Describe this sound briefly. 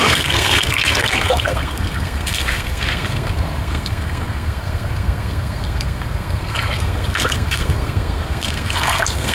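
Rubber boots wading through a shallow creek.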